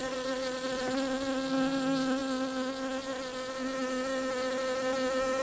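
A honeybee buzzing in one steady, continuous drone whose pitch wavers slightly.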